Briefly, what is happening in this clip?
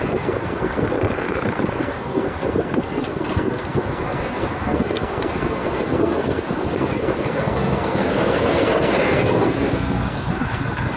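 Wind buffeting the microphone while riding along a road, with motor traffic running past.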